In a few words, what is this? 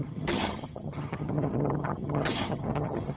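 gunshot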